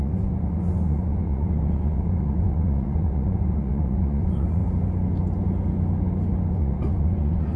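Steady low hum of a parked car's engine idling, heard from inside the cabin.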